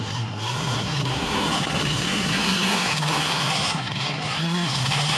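Several demolition derby cars' engines running hard at once, their pitch repeatedly rising and falling as the drivers rev and back up, over a constant rough din.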